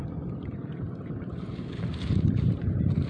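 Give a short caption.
Wind rumbling on the microphone, with water splashing and seagrass rustling as hands search through shallow tidal water.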